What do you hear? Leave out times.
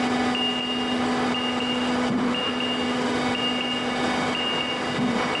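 Steady mechanical hum of the drop-bottom heat-treatment furnace's load hoist lowering its steel work rack. A high beep repeats at a steady pace throughout, with a few light knocks.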